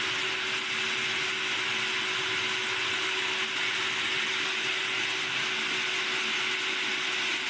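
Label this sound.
core drill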